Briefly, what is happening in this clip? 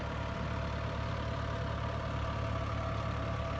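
Mahindra tractor's diesel engine running steadily under load as it drives a rotavator and potato planter through the soil, with a steady whine over the engine note.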